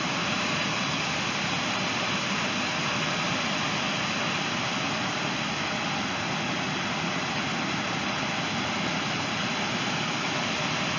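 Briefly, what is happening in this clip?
Water pouring over a low dam spillway.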